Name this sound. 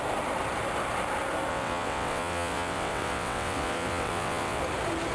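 road traffic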